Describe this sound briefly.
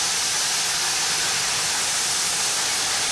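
Gulfstream business jet's turbofan engines idling while it stands on the apron: a steady, loud rushing hiss with a thin high whine on top.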